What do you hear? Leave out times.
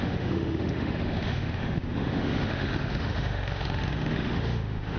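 Vehicle engines running with a steady low rumble.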